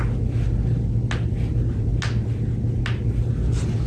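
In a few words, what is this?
paper towel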